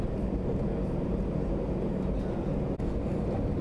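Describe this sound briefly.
Jet airliner's engines at take-off power with the rumble of the wheels on the runway, heard inside the cabin during the take-off roll: a loud, steady, deep noise.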